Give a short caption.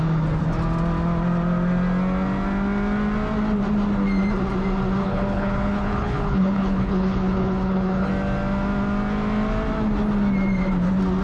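Rally car engine heard from inside the cabin, running hard at high revs, its note rising and falling as the car accelerates and slows through the bends.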